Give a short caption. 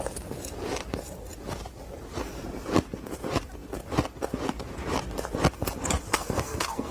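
Purple crushed ice being bitten and chewed: a rapid, dense run of crisp crunches and crackles that never lets up.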